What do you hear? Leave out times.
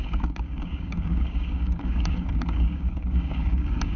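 Mountain bike ridden over a bumpy, leaf-covered dirt trail, heard through a handlebar-mounted camera: a steady low rumble of vibration with frequent small clicks and rattles from the bike and the mount.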